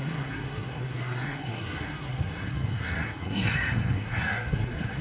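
A bird calling over and over with short, harsh caw-like calls, about two a second, the loudest few about three to four and a half seconds in, over a low steady rumble.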